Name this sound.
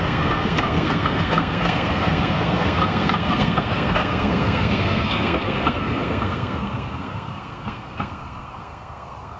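steam train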